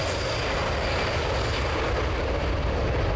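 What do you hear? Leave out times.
The four Pratt & Whitney F117 turbofan engines of a C-17A Globemaster III transport running on the ground: a loud, steady rushing jet noise with a high steady whine over it.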